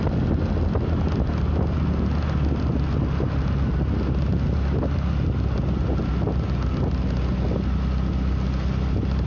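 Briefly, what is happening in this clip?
Steady wind noise on the microphone over the even hum of a motorcycle engine riding at a constant pace.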